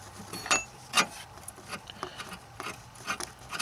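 Long threaded metal battery hold-down rod being slid down beside a car battery, rubbing and scraping against the battery tray and bracket, with a few sharp clicks and taps, the loudest about a second in.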